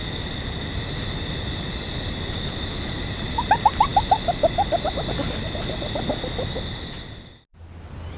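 Gray fox calling in play: about three seconds in, a run of about fifteen short yips that fall in pitch and grow weaker over some three seconds. A steady chorus of night insects drones underneath until the sound cuts off about seven seconds in.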